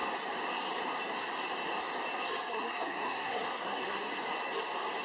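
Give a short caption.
300 hp Miller Improved stationary gas engine running steadily: a continuous mechanical clatter with an even run of sharp clicks over it.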